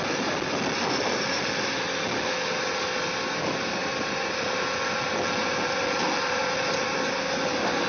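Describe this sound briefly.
Bobcat skid-steer loader with a wheel-saw attachment, its diesel engine running steadily with a constant hum as it manoeuvres.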